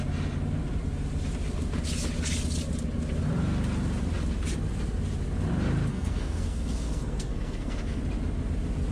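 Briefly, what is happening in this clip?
Can-Am Maverick Sport side-by-side's 100 hp Rotax V-twin engine running under way from the cockpit.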